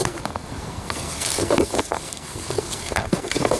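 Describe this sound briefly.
Goats eating treats right at the microphone.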